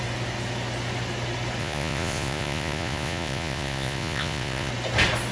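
Ghee sizzling steadily in a stainless steel saucepan, tempering dried red chilies and panch phoron seeds, over a steady low hum. A single knock on the pan about five seconds in.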